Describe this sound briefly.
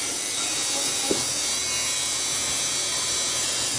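Tattoo machine buzzing steadily while the needle works into skin.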